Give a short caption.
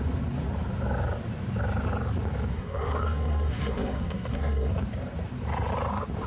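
An adult cheetah purring steadily and deeply, swelling and easing with each breath, as it is scratched through a chain-link fence. The purr is a sign of a contented cat.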